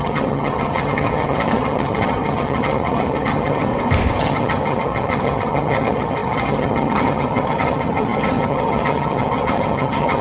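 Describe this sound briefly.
A steady, fast mechanical rattle, like a small machine running.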